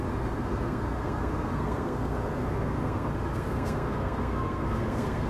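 Steady low rumble of a running vehicle engine with a faint steady hum, and a few faint clicks near the end.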